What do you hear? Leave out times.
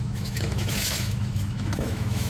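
Scattered light clicks and rustles from handling and operating a laptop, over a steady low hum.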